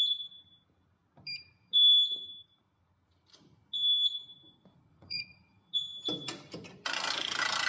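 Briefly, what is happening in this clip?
Computerized flat knitting machine being restarted: its buzzer gives a series of short high beeps at two pitches.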